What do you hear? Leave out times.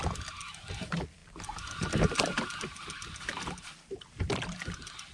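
Wind buffeting the microphone and water slapping a jet ski's hull, with short bouts of a spinning reel being wound in against a hooked fish.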